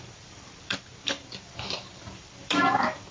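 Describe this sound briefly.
Close-miked eating sounds from a lapel microphone.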